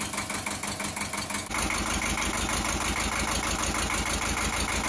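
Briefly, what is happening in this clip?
Ford 1700 tractor's three-cylinder diesel engine idling steadily with an even firing beat.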